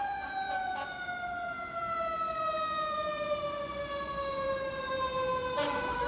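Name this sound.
siren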